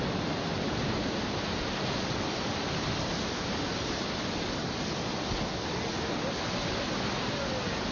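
Whitewater rapids of a steep mountain creek rushing around a raft: a steady, even wash of water noise.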